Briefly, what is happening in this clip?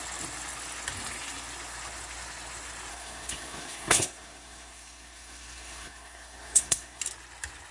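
Sweet potato slices frying in shallow oil in a pan, a steady sizzling hiss.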